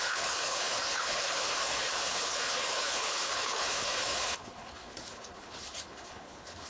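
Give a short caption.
A steady hiss from the pot cooking over the wood fire, with a few light clicks.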